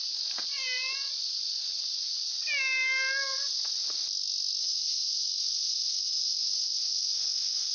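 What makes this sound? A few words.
cat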